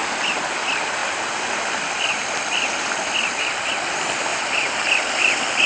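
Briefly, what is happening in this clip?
Riverside ambience.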